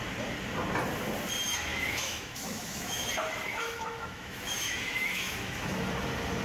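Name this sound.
cross-cut saw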